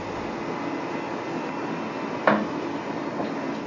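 Steady hum of running lab equipment, with a single sharp metallic click about two and a half seconds in as the latch of a shielded Faraday cage door is worked.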